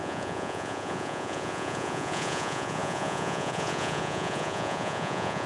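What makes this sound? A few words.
vehicles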